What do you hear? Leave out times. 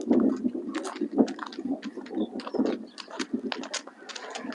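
Horse's hooves and a person's footsteps crunching on loose stone gravel as the horse is led at a walk: irregular crunches and clicks.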